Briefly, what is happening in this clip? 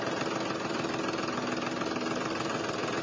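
A motor running steadily with a fast, even pulse.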